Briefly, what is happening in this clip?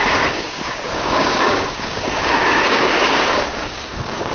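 Snowboard sliding down a ski run.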